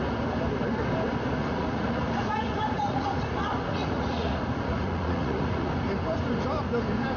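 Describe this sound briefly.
Steady city road-traffic noise.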